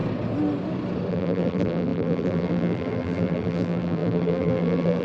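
Tractor engine running steadily while the tractor reverses with a double tank hitch.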